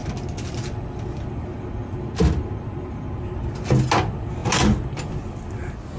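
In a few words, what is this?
door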